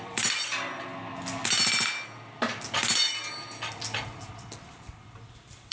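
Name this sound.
submachine gun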